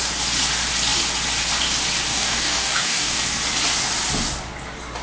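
Steady rushing hiss of liquid, running for about four and a half seconds and then stopping abruptly.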